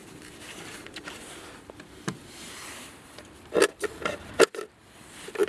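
Steel fuel filler door of a 2006 Chevrolet Aveo being closed onto its newly replaced latch. A light click comes about one and a half seconds in, then three loud, sharp clicks in the last two seconds as the door is shut and the latch catches.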